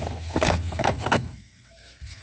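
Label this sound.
tool handling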